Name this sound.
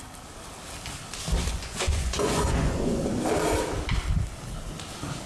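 footsteps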